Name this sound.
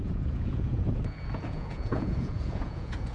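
wind noise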